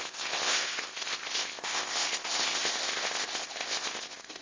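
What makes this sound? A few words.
plastic bag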